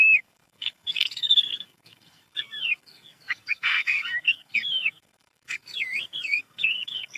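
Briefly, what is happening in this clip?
Crested lark singing.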